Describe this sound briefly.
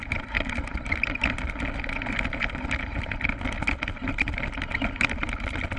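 Redcat Racing RC stadium truck driving over rough ground, heard from on board: a steady motor drone mixed with jolts and rattles from the bumpy surface.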